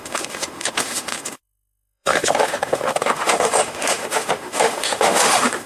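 Handling noise: a run of light clicks and taps as the toy wand and its case are moved about on a table, over a faint steady hum. The sound drops out to dead silence for a moment about a second in.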